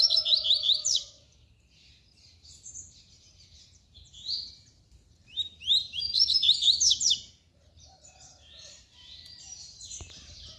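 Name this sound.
seedeater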